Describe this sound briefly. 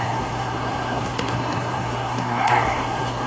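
Meat sizzling on a charcoal-briquette grill over a steady low hum.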